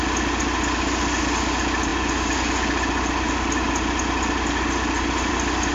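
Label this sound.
diesel engine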